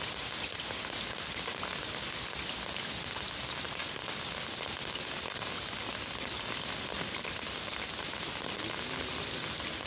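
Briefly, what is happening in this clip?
Soft rain falling on the still surface of a pond: a steady hiss with many separate drop splashes ticking through it.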